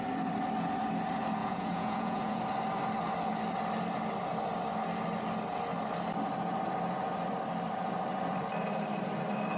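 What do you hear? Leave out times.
Belt-driven motorised roller machine running steadily with a constant tone as black cable is fed through its spinning roller.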